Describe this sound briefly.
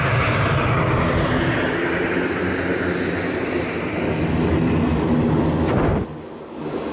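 Jet airliner engines.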